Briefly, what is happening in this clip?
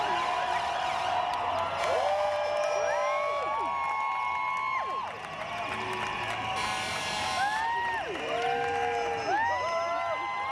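Emergency sirens sounding amid a crowd.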